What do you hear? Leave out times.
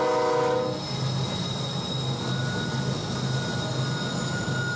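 Diesel locomotives of a BNSF freight train running past, with a steady low engine drone, wheel squeal and the clatter of cars. A multi-chime air horn sounds several blasts.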